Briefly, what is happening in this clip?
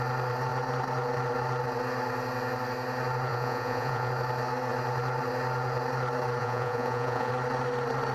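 Cheerson CX-20 quadcopter's four brushless motors and propellers running steadily in flight, heard close up from a camera mounted on the drone: a constant whine of several held tones over a low hum.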